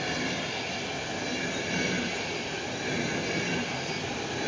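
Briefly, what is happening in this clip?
A locomotive-hauled PKP Intercity passenger train passing close by at speed.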